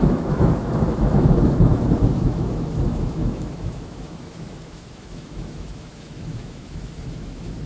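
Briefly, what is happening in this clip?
Two rolls of thunder over steady rain.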